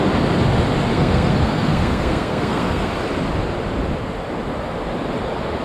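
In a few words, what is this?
ocean waves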